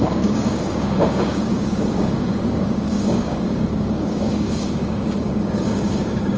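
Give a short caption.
Onboard a KiHa 40 diesel railcar under way.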